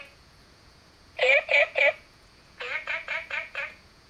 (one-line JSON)
{"title": "綠屋民宿, 桃米里 Taiwan - Frogs sound", "date": "2015-09-02 23:00:00", "description": "Frogs sound, Small ecological pool", "latitude": "23.94", "longitude": "120.92", "altitude": "495", "timezone": "Asia/Taipei"}